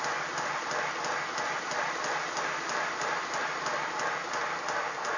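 5-inch gauge model "Lion" steam locomotive running on a bench test: a rhythmic hiss of exhaust from its cylinders with a sharp tick about three times a second from the turning motion.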